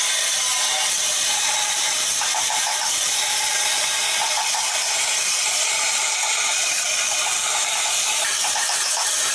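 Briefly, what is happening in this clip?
Bandsaw blade cutting through pine boards along a curve: a steady rasping whir as the wood is fed through.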